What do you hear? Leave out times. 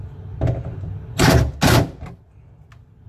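Handling noises from wiring work in a battery compartment: light clicks and rustling of cables and parts.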